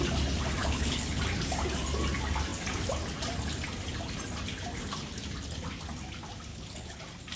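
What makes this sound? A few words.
trickling water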